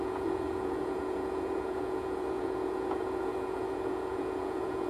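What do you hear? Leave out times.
Steady mechanical hum of grain-unloading machinery while shelled corn drains out of a gravity wagon.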